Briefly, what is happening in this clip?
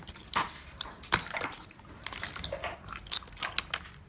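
Clear slime being kneaded by hand among ice cubes in a basin of ice water.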